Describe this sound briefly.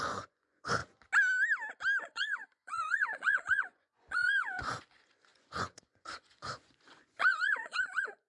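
Paper receipts crumpled and crinkled by hand, crackling and rustling in short bursts. Between them comes a high, wavering whine in short repeated phrases.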